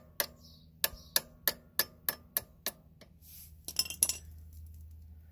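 Metal pliers tapping on a motorcycle footpeg mount's pin to seat it, about three sharp taps a second. The tapping stops about two and a half seconds in, and a brief clatter of metal follows about a second later.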